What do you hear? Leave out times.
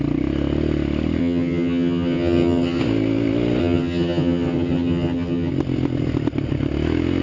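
Suzuki LT-Z250 quad's single-cylinder four-stroke engine under way on a dirt trail, its pitch climbing and dropping back several times as the rider works the throttle.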